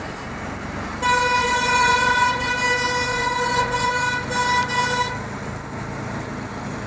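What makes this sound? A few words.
vehicle horn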